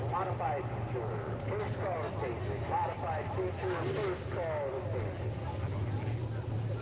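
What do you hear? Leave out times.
Stock car engines running at low speed, a steady drone, with people's voices faintly over it.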